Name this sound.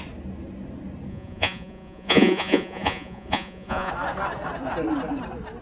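metronome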